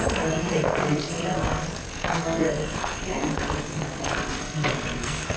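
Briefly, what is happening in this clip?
Footsteps on loose rock rubble, an irregular run of knocks and scrapes underfoot, with faint voices talking further off.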